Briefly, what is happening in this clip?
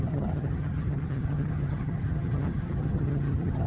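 Loud, steady wind noise buffeting the microphone of a camera moving at speed alongside road cyclists descending a highway.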